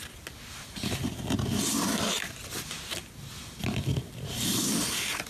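Oracle cards being slid off a stack and laid down by hand: two soft swishes of card sliding over card and paper, about one and a half seconds in and near the end, with light taps and clicks of card edges in between.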